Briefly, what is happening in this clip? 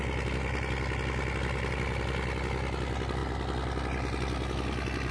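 The pontoon ferry's engine running steadily with a deep, even hum.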